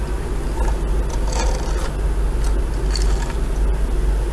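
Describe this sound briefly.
Metal toy wheel loader pushed back and forth by hand on a table: a low rolling rumble from its small plastic wheels, with a few faint clicks.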